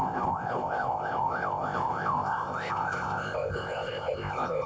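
Police car sirens sounding together. One runs a fast yelp of about four sweeps a second alongside a slowly falling tone, then a slow wail rises, holds and begins to fall. A second, lower yelping siren joins about three and a half seconds in, over a steady low rumble of vehicles.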